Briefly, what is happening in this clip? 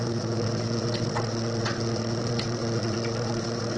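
Steady electrical hum with a thin high whine.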